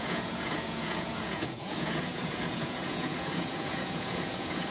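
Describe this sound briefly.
Lego Technic motor-driven twin-cam engine model and 8-speed gearbox running: plastic gears and pistons clatter steadily over an electric motor whine.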